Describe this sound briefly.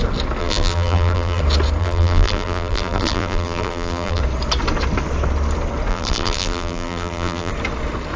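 Ride noise of a bicycle moving through city streets: a steady low wind rumble on the microphone, with frequent sharp clicks and rattles.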